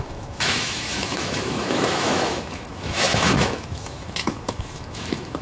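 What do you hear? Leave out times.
Camping gear being taken down and packed in snow: several rustling swishes and sharp knocks.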